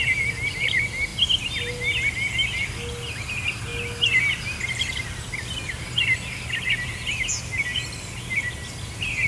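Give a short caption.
Many small birds chirping and twittering rapidly and without a break, over a steady low rumble.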